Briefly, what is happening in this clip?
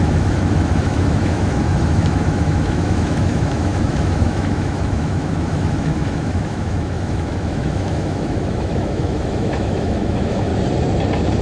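Steady low rumble of a car driving at road speed: engine and tyre noise heard from inside the moving car.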